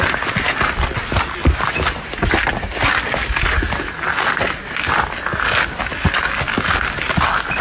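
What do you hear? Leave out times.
Footsteps crunching on gravel and granite rock as people walk along a rocky trail, a steady run of short scuffs.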